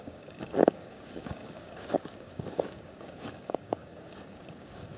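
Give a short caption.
Footsteps of a person walking through dry grass and forest ground.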